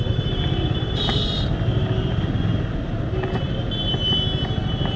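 Yamaha R15 V3 motorcycle's single-cylinder engine running steadily under way, with road noise. A short high-pitched tone sounds about a second in.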